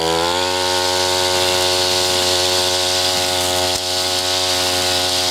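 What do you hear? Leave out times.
Tabata 32 cc two-stroke backpack brush cutter, with an eight-line nylon trimmer head, cutting tall grass.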